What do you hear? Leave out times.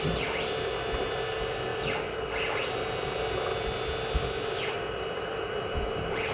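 Creality CR-10 S5 3D printer running: a steady hum with high stepper-motor whines that rise and fall as the axes move. The stepper drivers are fitted with TL smoothers, which the owner thinks may have made a tiny reduction in the noise.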